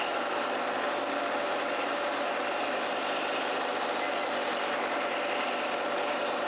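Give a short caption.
Scroll saw running and cutting a wooden workpiece.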